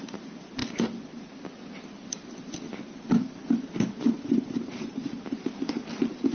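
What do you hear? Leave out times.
A screwdriver working a terminal screw on an angle grinder's switch: irregular small clicks and scrapes against the metal terminal and plastic housing.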